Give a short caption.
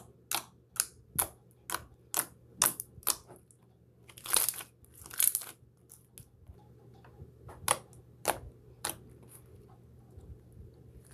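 Slime being squeezed, stretched and pressed by hand, giving a string of irregular sharp pops and clicks.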